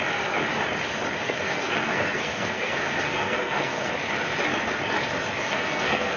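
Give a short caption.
Belt-driven screw oil expeller pressing mustard seed, running with a steady, dense mechanical clatter.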